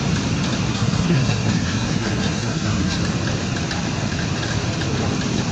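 Steady rain falling in a thunderstorm: an even hiss with faint scattered drop ticks over a low, steady rumble.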